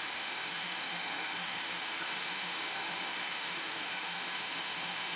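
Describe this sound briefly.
Clicks and knocks as the lathe chuck is turned by hand and indexed on its dividing plate.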